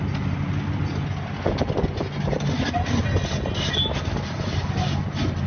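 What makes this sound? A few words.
excavator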